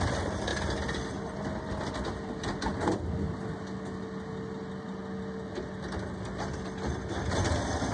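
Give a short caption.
Automated side-loader garbage truck pulling up.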